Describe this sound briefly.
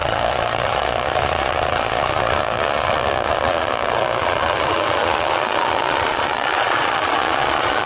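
Eurocopter EC155 (Airbus H155) helicopter coming in to land, its rotors and twin turbines growing louder as it closes in to a low hover.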